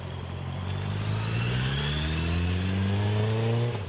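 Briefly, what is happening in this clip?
Suzuki Bandit 1200S oil-cooled inline-four motorcycle engine pulling hard.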